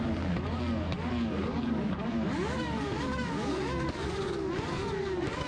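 Several motorcycle engines revved hard and repeatedly while standing still, each pitch climbing and dropping about twice half a second in overlapping waves. The bikes are revved to shoot flames from their exhausts.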